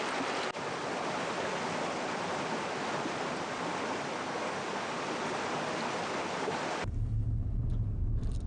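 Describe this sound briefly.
Water running over a shallow pebbled streambed, a steady wash.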